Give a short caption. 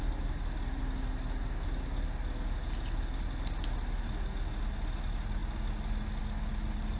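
An engine running steadily at idle.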